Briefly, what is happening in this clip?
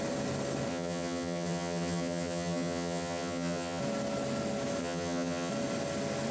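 RAF search-and-rescue helicopter's turbine engines and rotors running steadily, heard from inside the cockpit: a steady whine over a dense rumble.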